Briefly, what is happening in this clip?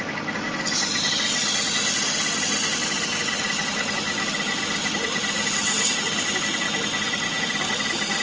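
Metal lathe running, turning down a repaired electric-motor shaft, with a thin steady high whine over the machine noise.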